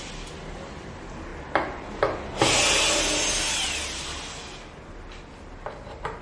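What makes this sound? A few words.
cordless drill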